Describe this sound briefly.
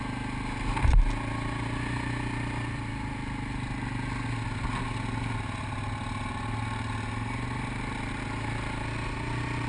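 ATV engine running under throttle.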